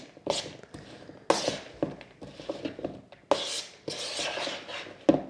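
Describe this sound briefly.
A metal spoon tossing a salad of grated carrot, spinach and apple in a plastic mixing bowl: irregular swishes of the vegetables, with scrapes and taps of the spoon against the bowl.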